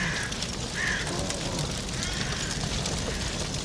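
Crows cawing several times, about a second apart, over a steady patter of rain.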